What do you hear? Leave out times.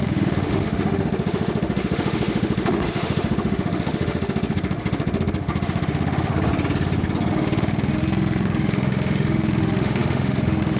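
Inboard engine of a motorized outrigger boat running steadily underway, with a fast, even pulse.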